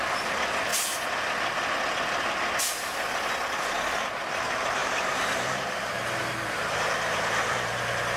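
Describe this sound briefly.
Caterpillar C15 inline-six diesel of a Freightliner Columbia semi idling steadily, heard up close.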